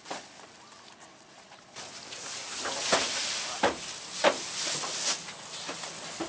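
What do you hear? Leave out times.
Heavy plastic sacks being handled.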